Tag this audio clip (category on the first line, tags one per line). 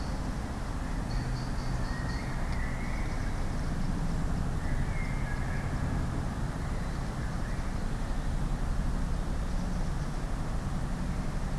Soundscapes > Nature
Dendrophone
alice-holt-forest
nature
artistic-intervention
data-to-sound
modified-soundscape
raspberry-pi
natural-soundscape
sound-installation
soundscape
weather-data
field-recording